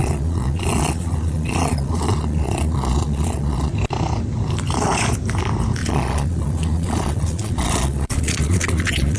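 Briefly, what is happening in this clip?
Domestic cat purring steadily close by.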